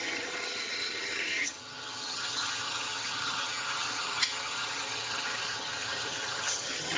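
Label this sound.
belt grinder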